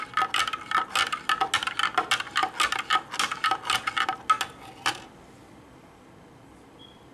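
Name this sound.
spoon in mug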